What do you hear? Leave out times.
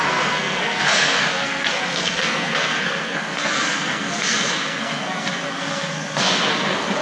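Ice hockey rink during play: scattered clacks of sticks and puck, with shouts from players and spectators echoing in the arena.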